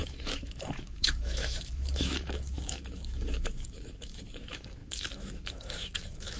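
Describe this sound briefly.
Close-miked eating sounds: chewing and crunching mouthfuls, with scraping of food on a plate, making a constant run of small wet clicks and smacks.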